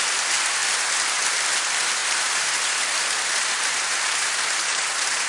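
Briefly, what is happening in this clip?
Dense, steady applause from a large audience.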